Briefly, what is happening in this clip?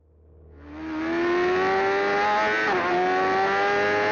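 BMW sport bike's engine heard from the onboard camera, fading in and pulling hard with its note slowly climbing.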